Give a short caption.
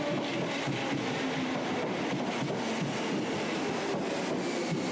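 Merseyrail Class 507 electric multiple unit running into the station and slowing: a whine falling in pitch and wheels clicking over the rail joints.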